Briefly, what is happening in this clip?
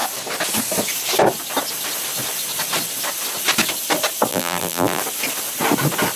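Cabinet-fitting work on wooden panels.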